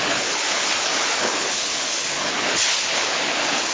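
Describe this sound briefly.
Machinery of a 6-litre PET bottle filling and capping line running: a steady loud hiss with frequent short, sharper hisses and clacks over it.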